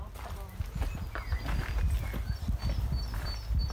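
Outdoor sound of knocking steps over a low rumble on the microphone. From about halfway, a bird's short high call repeats about twice a second.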